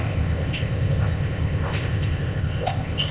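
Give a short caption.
Glass jars and a canning funnel being handled: a few scattered knocks.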